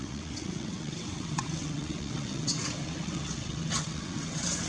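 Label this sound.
background noise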